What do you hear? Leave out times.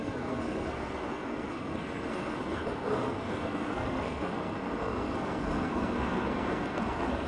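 Freight train cars rolling past close by: a steady, loud rumble and rattle of wheels on rail, with sharp clicks of wheels over the rail joints, more frequent in the later part.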